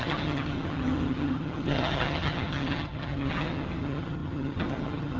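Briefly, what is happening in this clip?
A car moving slowly along a city street: a steady rumble of engine and road noise with a constant hum.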